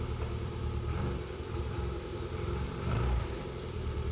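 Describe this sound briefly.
Rover Mini's four-cylinder A-series engine idling, with the revs rising briefly several times. It is running on fresh oil and a new oil filter.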